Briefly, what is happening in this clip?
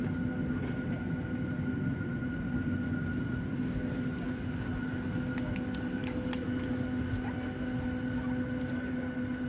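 Airliner cabin during boarding: a steady hum from the aircraft's air system, holding a few fixed tones, under low passenger chatter, with a few small clicks and knocks.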